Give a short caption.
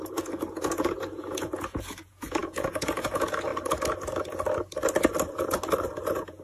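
Hand-cranked die-cutting machine being turned, its rollers and gears giving a steady crackling, clicking grind as the plate sandwich with a metal border die is pressed through.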